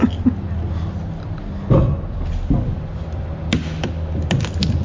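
Knocks and clicks as a jet-ski jet pump is worked and pulled loose from the fibreglass hull, where it is stuck tight in its fittings. There is a sharp knock about two seconds in and a cluster of clicks near the end, over a steady low hum.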